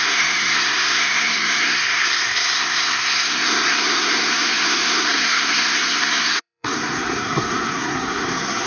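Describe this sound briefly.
Angle grinder running against the edge of a steel sword blade: a steady hissing whine, broken into several short clips that change abruptly.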